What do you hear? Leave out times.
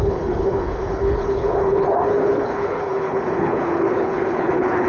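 Jet engine noise from an F-15: a steady whine slowly falling in pitch.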